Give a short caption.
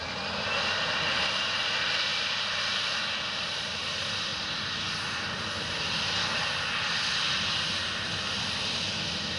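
Challenger MT775E tracked tractor's diesel engine running steadily under load as it pulls a ten-furrow plough through stubble.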